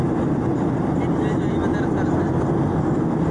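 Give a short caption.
Airliner cabin noise in flight: a steady, unchanging rush of engine and airflow noise with a low hum.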